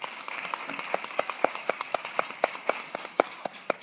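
Small audience applauding, fairly quiet, a scatter of sharp hand claps that thins out and dies away near the end.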